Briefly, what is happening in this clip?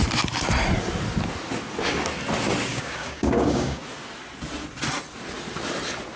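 Rummaging and handling noises: scattered knocks and rustles as objects and a box are moved about.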